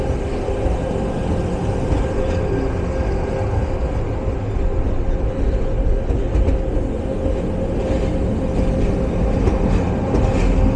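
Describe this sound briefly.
Appenzeller Bahnen rack train running downhill on its Riggenbach rack line, heard from an open window.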